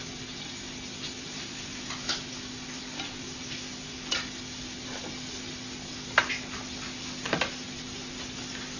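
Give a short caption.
Cucumber slices dropped by hand onto a salad in a large ceramic bowl.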